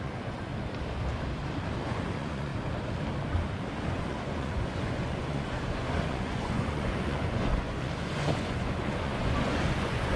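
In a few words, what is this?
wind and waves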